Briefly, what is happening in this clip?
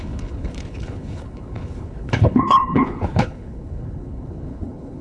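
Thunderstorm.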